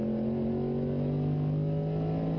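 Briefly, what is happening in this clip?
Porsche 928's V8 engine under race load, heard from inside the cabin.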